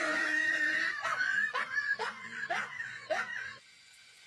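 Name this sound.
person laughing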